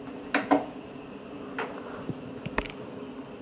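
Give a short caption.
A dozen or so short, sharp plastic clicks, some in quick pairs, as the monitor's rear OSD buttons and joystick are pressed, over a steady low hum.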